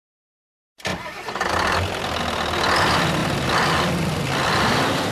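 A truck engine starts suddenly about half a second in and runs, its revs rising and falling several times.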